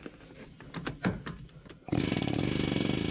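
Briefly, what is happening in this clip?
Pneumatic air chisel hammering on a rusted exhaust manifold bolt to break up the rust that seizes the bolt's shank to the manifold.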